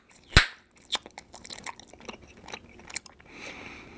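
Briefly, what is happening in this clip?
Bubble gum being chewed with soft wet mouth sounds, broken by sharp gum pops.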